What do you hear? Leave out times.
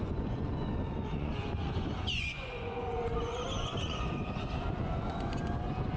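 Electric go-kart at speed: the motor's thin whine slides up and down in pitch with the throttle, over a heavy rumble of wind buffeting the microphone. Short high squeals come a few times as the tyres scrub through the corners.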